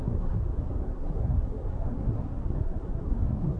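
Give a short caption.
Steady low rumbling noise without distinct events or any tune, its energy in the bass and low mids: a dark ambient noise bed.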